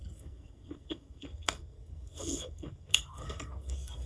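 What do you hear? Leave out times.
Close-miked chewing of a mouthful of dal bhat: wet mouth clicks and smacks, irregular and short.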